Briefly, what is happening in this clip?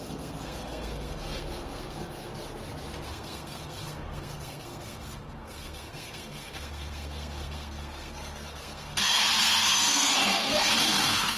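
A cloth rubbing finish by hand into a carved white oak door handle, a soft, steady scratchy rubbing.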